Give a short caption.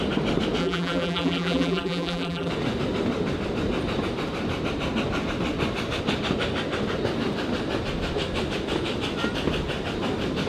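Puffing Billy narrow-gauge steam train running, heard from an open-sided carriage: a steady rolling noise of wheels on the rails with a regular clickety-clack.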